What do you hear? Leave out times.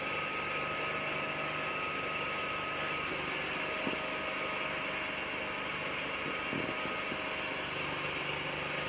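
Small engine running steadily at one speed with a constant hiss over it.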